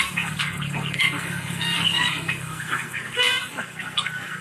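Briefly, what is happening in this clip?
A flock of country chickens clucking, with many short calls overlapping throughout.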